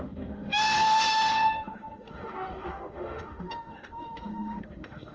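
Steam locomotive whistle giving one loud blast of about a second, followed by fainter lingering tones for a few seconds, as the train moves off.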